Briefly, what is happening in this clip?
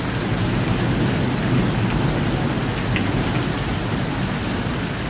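Steady heavy rain from a thunderstorm.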